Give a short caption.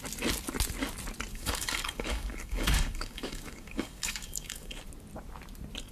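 Close-miked crunching and chewing of BBQ Golden Olive fried chicken, the thick crispy batter crackling with each bite.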